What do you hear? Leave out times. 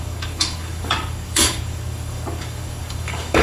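Metal hand tools and engine parts clinking and knocking on a workbench as they are handled: scattered light clicks and small rattles.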